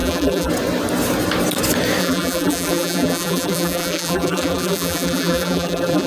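A few small clicks and light taps as a hot glue gun and foam fin pieces are handled, over a faint steady room hum. The sharpest clicks come just under one and a half seconds in and again about three and a half seconds in.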